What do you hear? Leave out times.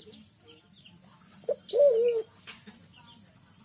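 Forest pigeon cooing.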